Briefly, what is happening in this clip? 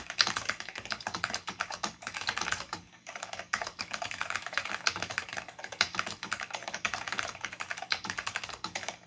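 Fast, continuous typing on a NeXT non-ADB keyboard with lubed Alps SKCM Black linear switches and Alps keycaps. The keystrokes make a dense clatter, broken by a few short pauses.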